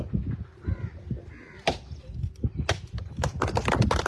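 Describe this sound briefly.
A coconut struck against the concrete edge of the sluice and cracking open.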